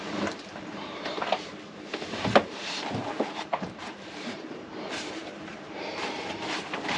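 Knocks and rustling as a portable 12-volt fridge in a padded cover is lifted onto a metal slide-out tray and shifted into place, with one sharp knock about two and a half seconds in and a few lighter ones just after.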